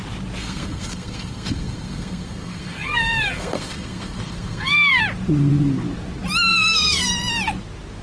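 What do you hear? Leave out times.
Two-day-old kitten mewing: four thin, high-pitched mews, each sliding down in pitch, the last one the longest and wavering.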